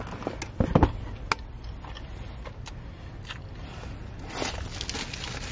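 Handling noises inside a car: scattered clicks and a couple of dull thumps about a second in, then a paper food wrapper rustling from about four and a half seconds, over a low steady hum.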